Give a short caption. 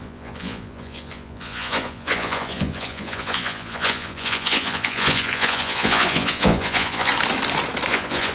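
Brown kraft-paper packaging crinkling and tearing as it is unwrapped by hand from a transmission gear.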